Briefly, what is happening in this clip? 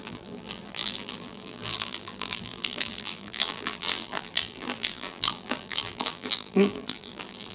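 Crispy deep-fried pork knuckle skin being bitten, chewed and pulled apart, with a constant run of sharp crackles and crunches close to the microphone.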